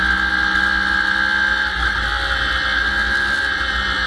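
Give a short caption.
Sport motorcycle engine running hard, its pitch climbing steadily and dropping sharply at each gear change, several times over, over steady noise.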